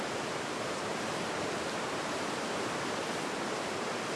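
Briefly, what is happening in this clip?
Waterfall rushing steadily, a dense even noise of falling water over rock.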